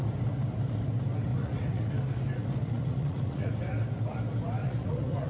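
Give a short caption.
Drag racing cars' engines idling at the starting line: a loud, steady low drone that holds without revving.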